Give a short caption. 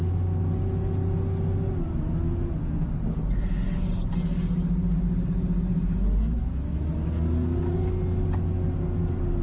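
Case 721E wheel loader's diesel engine running under load while pushing snow, heard from the cab.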